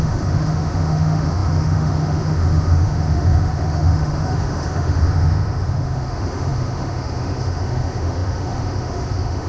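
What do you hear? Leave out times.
Steady low rumble of airflow and engine noise inside the cockpit of a Cessna Citation CJ3 business jet on final approach.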